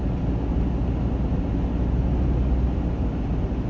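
Steady low rumble of engine and tyre noise heard inside a four-wheel-drive vehicle's cabin, cruising at about 80 km/h on winter tyres over an icy, snow-covered highway.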